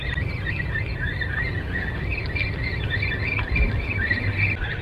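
Continuous high chirping and chattering calls of small birds, with a low rumble underneath.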